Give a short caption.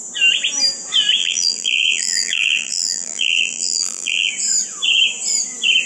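Forest birds calling in quick, overlapping series of short chirps.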